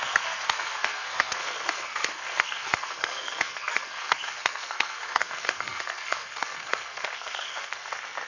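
Studio audience applauding, dense clapping that grows a little softer toward the end.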